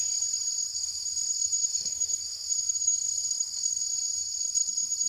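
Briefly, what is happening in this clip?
Steady, high-pitched insect chorus drones without a break. Faint short chirping calls come now and then beneath it.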